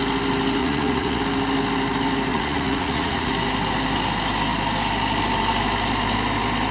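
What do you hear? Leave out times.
TAFE 5900 DI tractor's diesel engine running steadily under load, working a rotary tiller through wet, muddy soil.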